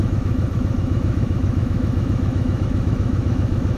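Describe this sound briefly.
Kawasaki VN2000's big V-twin engine running steadily, with an even pulse that holds the same pace throughout.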